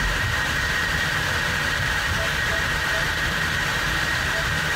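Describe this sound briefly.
Electric fan running close by: a faint, steady whirring drone with a low hum.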